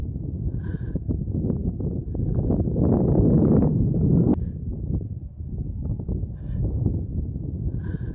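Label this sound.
wind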